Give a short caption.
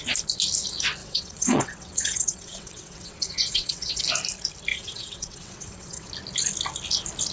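Handheld shower sprayer running, water spattering onto a face and into a shampoo basin as facial cleanser foam is rinsed off.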